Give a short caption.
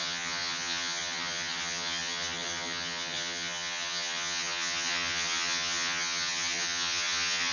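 Model trains running on a layout: a steady rushing noise of wheels rolling on the rails.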